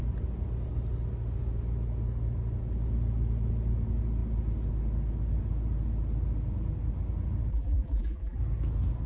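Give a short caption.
Car cabin noise while driving: a steady low hum of engine and tyres on a wet road.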